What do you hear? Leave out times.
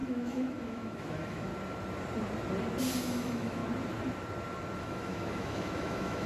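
A CC206 diesel-electric locomotive idling at a platform.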